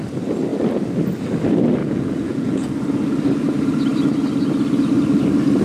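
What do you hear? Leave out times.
Aston Martin Vanquish S V12 idling and rolling slowly in traffic, with a steady low exhaust note.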